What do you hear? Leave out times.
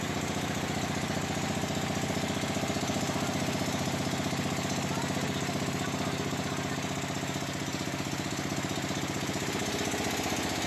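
Engine of a small lake ferry running steadily underway, a loud, even mechanical drone.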